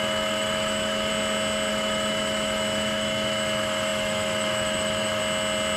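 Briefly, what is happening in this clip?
Motor and propeller of a small RC model plane in flight, heard from a camera mounted on the plane.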